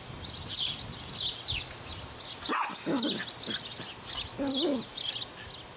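Small dogs barking: one sharp bark about two and a half seconds in, then two short hooting woofs, over continuous chirping of songbirds.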